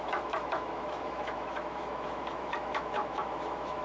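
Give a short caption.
Acrylic craft paint being stirred in a small cup, making quick light clicks and taps in three bursts with pauses between. A steady hum runs behind.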